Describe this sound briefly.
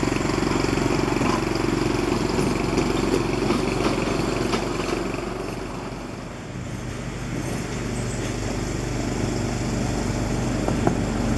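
Mardyke miniature-railway Hymek D7031 locomotive running along its track with a steady engine sound.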